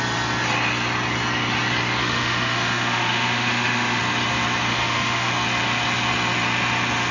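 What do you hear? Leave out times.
Handheld electric heat gun blowing hot air, a steady fan whoosh over a motor hum.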